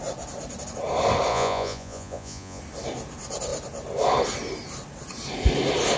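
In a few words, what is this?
pencil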